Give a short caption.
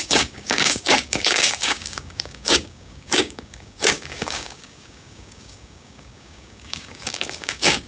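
Glossy slime being squeezed and stretched by hand, giving irregular sharp clicks and pops in two spells.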